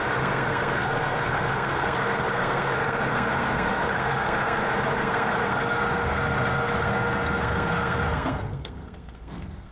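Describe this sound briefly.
Metal lathe cutting a clear plastic turntable platter blank.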